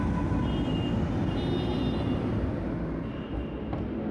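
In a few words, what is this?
traffic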